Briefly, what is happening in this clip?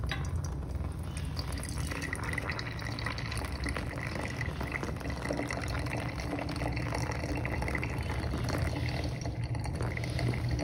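Hot water poured from a pot onto ground coffee in a paper filter, splashing and trickling into the grounds, with drips as the pouring pauses.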